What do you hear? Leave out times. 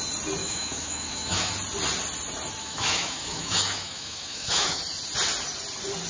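JNR Class C11 steam tank locomotive dressed as Thomas, first hissing steam at a standstill.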